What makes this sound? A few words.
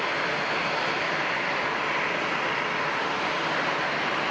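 jet engine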